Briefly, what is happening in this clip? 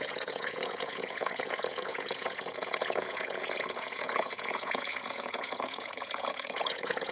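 Coffee pouring in a thin, steady stream into a porcelain cup, a continuous splashing trickle that does not change.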